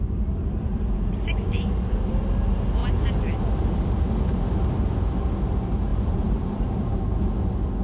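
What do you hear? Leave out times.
Tesla Model 3 Performance dual-motor electric car accelerating flat out from a standstill on a timed launch, heard from inside the cabin.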